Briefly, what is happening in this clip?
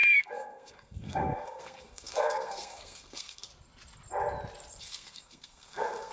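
Dogs at play barking several times.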